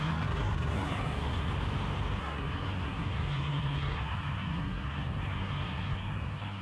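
Irish Rail 071 class diesel locomotive's EMD 12-645 two-stroke V12 engine working steadily, a low drone, while hauling a ballast hopper train.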